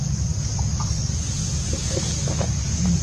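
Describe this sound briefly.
Outdoor forest ambience: a steady high-pitched insect drone over a low rumble.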